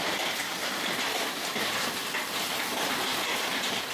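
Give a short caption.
Heavy hailstorm: hailstones and rain pelting a concrete patio in a dense, continuous clatter of countless small impacts.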